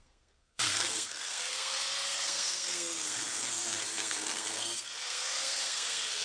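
Angle grinder with a cut-off wheel cutting through the stacked sheet-steel layers of a pickup cab's windshield pillar. It starts abruptly about half a second in and runs steadily, its pitch sagging and recovering under load, with a brief let-off around four and a half seconds in before cutting on.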